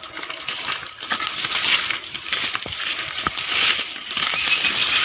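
Footsteps crunching on a dry dirt path and bodies brushing through leafy undergrowth as several people walk past close by. The rustling and crunching grow louder from about a second in, with a few sharp snaps.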